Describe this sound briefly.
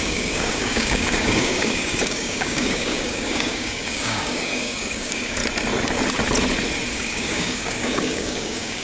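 A mountain bike being ridden along a dirt trail: tyre noise and a steady rattle and clicking from the bike, with wind hiss on the microphone.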